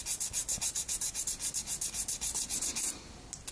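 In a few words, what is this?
sandpaper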